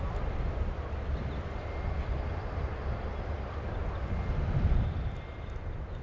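Amtrak California Zephyr passenger train running away in the distance: a steady low rumble mixed with wind buffeting the microphone.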